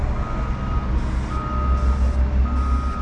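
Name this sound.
reversing alarm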